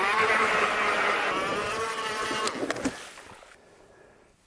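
ION battery-powered electric ice auger drilling through lake ice: the motor whine rises briefly as it spins up, holds steady for about three seconds, then cuts off.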